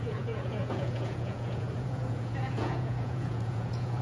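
Teppanyaki restaurant ambience: a steady low hum under the murmur of diners' talk, with a few light taps of the chef's metal spatula and fork on the steel griddle.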